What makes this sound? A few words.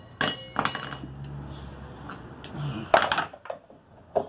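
metal ring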